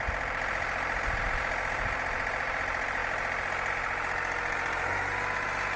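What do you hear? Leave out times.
John Deere compact tractor's diesel engine running steadily as the tractor drives along, heard loud and close from a GoPro on the tractor.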